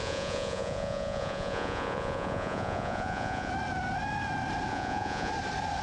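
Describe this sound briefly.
FPV quadcopter's brushless motors and propellers whining.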